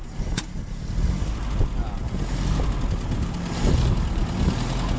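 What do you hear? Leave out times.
A 1924 Bullnose Morris Cowley driving in top gear, heard from its open cab.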